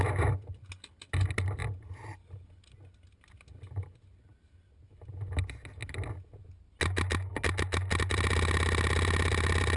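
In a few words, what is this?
paintball gun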